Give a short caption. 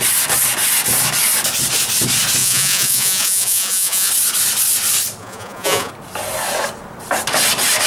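Sandpaper on a hand-held sanding block rubbing back and forth over a flat maple board in quick strokes.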